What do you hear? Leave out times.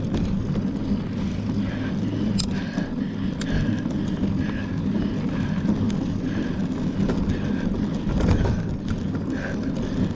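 Mountain bike ridden over a race trail, heard close up on the bike: a steady low rumble of tyres on the ground with scattered rattles and clicks from the bike.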